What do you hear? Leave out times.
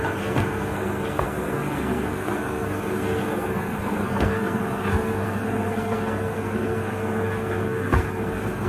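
Steady electric motor hum of commercial kitchen machinery, with a few sharp knocks and clatters over it.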